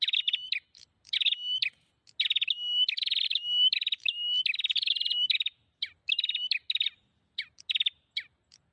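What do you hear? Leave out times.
Lure recording of prenjak (small Indonesian warblers) calling busily: quick runs of sharp, high chirping phrases repeated over and over with short gaps.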